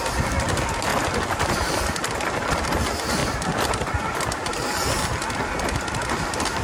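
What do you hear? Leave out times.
Yamaha YPJ-TC electric-assist mountain bike ridden over a rough forest trail: steady tyre and frame rattle with sharp knocks as it goes over roots and bumps.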